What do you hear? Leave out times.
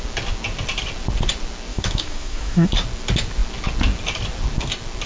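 Computer keyboard typing: irregular runs of key clicks, over a steady low hum.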